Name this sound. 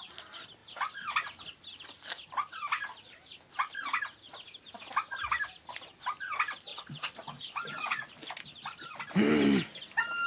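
chicken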